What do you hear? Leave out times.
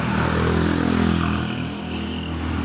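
Motor vehicle engine running loudly close by amid street traffic.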